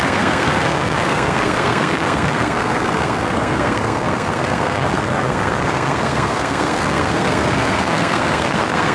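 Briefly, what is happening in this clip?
Heavy wind rush on the microphone of a moving motorcycle at road speed, with the engine faint underneath.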